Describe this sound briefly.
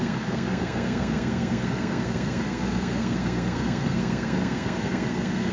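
Diesel engine of a JCB 3DX backhoe loader running steadily while the backhoe arm digs.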